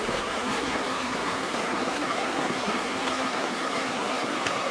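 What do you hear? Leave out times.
Rushing stream flowing over rocks: a steady, even rush of water.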